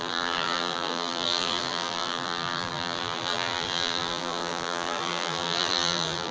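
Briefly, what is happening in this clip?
LMS Princess Coronation Class steam locomotive 46233 Duchess of Sutherland working a train.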